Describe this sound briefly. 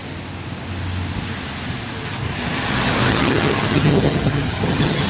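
Cars passing one at a time on a wet road, their tyres hissing on the wet asphalt. Each pass swells and fades.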